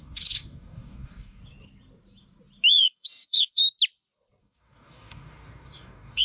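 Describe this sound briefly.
Female Oriental magpie-robin singing.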